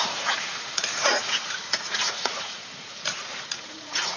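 Mutton pieces with turmeric frying in a metal kadai while a spatula stirs them: a steady sizzle with repeated short scrapes of the spatula against the pan.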